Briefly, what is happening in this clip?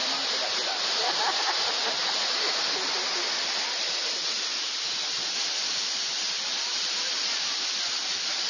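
Waterfall, two tall strands of water plunging down a cliff, giving a loud, steady, unbroken rush.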